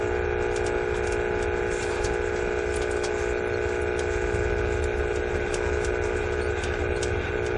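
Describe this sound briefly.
Steady buzzing hum from a 2-meter amateur radio receiver tuned to an interfering signal near 146.32 MHz. The signal carries unfiltered 120 Hz AC modulation and is believed to come from a grounded-grid amplifier in parasitic oscillation with no drive.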